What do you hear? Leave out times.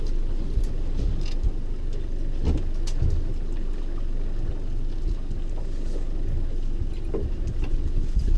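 Steady low rumble of a small boat on open water, broken by scattered short knocks and clicks.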